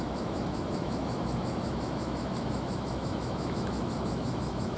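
An insect calling in a steady, even rhythm of high-pitched pulses, about five a second, over a constant low background noise.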